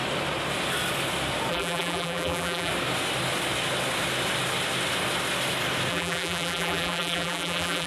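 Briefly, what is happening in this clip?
Rhaetian Railway rotary snow blower Xrotmt 95403 working on the track, its engine and rotor running steadily as it cuts through snow and throws it aside.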